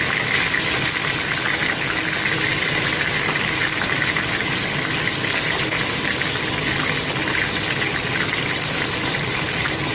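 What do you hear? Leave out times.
Chicken wings deep-frying in hot oil in a pan, giving a steady sizzle and bubble.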